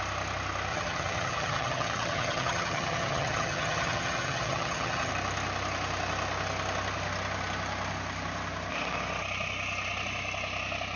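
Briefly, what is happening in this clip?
Tractor engine running steadily with an even low throb.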